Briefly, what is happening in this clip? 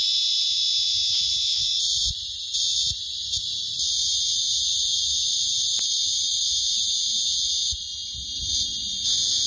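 Australian cicadas singing: a loud, continuous shrill buzz, shifting in tone a few times.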